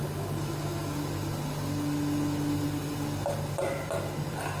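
Steady low background hum while thick cake batter is poured from a glass mixing bowl into a metal cake pan, with three quick clinks about three and a half seconds in from the wire whisk knocking against the tilted glass bowl.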